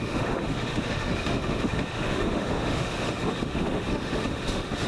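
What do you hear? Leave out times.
Wind buffeting the microphone: a steady, loud rumbling noise with no distinct events.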